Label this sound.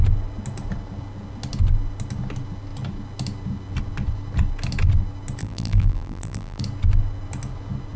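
computer keyboard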